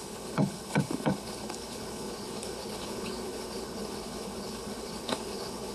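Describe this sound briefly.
Honey bees buzzing steadily around an opened hive, broken by runs of sharp knocks.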